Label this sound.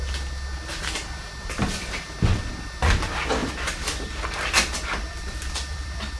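knocks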